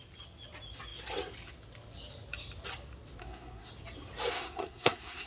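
Hand tool scraping and knocking as sand is scooped from a pile into a bucket: scattered short scrapes and knocks, the sharpest about four and a half seconds in, with faint bird calls.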